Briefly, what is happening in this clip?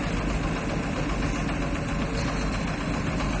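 Diesel engine of a crawler crane running steadily, with a few faint clicks over it.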